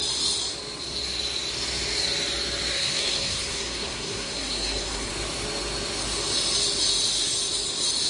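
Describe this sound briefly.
A handheld power tool working the asphalt of a road cut.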